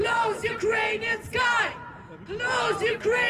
Place Jean Rey, Etterbeek, Belgique - Demonstration - speeches for Ukraine
Speeches at the end of the manifestation.
Reverberation from the buildings all around.
Tech Note : Ambeo Smart Headset binaural → iPhone, listen with headphones.